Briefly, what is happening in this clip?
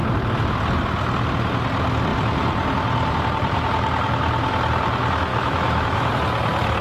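Several vintage four-wheel-drive tractors' engines running together at low speed as they drive past, a steady, loud, low rumble with some knocking.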